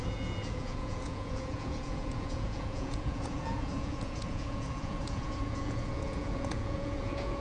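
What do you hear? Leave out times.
Class 313 electric multiple unit running, heard from inside the carriage: a steady rumble with a motor whine that rises slowly in pitch as the train picks up speed, and scattered clicks from the wheels and running gear.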